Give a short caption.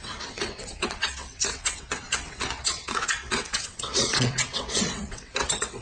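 Crunchy chewing of stir-fried melon rind.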